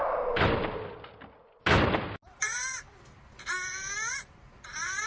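A falling whistle-like glide ends in a thump about half a second in, and a loud bang follows a second later. Then a kitten mews in short cries, four times, each rising in pitch.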